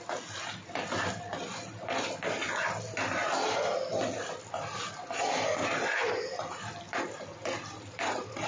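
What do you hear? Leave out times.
Wooden spatula stirring and scraping stuffed brinjals, onions and chillies in oil in a non-stick kadai: irregular scrapes and soft knocks against the pan.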